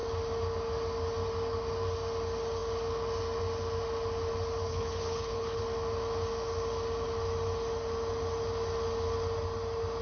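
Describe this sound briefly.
Laser cutter running as it cuts a wooden sheet: a steady whirring hum with one constant droning tone that never changes.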